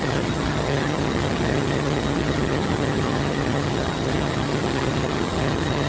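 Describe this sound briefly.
Sulzer 6-62RTA six-cylinder two-stroke low-speed marine diesel main engine running at full speed, heard up close in its engine room as a loud, steady din with a faint high whine running through it.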